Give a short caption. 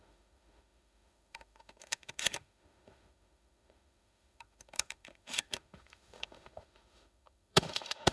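Shells being pushed one at a time into a pump-action 12-gauge shotgun's tube magazine.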